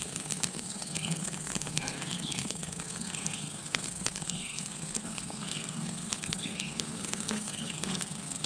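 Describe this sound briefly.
Insects in summer grass: a steady high trill and a low buzz like flies.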